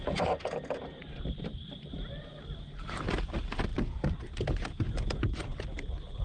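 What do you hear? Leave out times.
Irregular knocks and clicks on a bass boat's deck as a freshly caught bass is handled in the boat, over a steady low rumble.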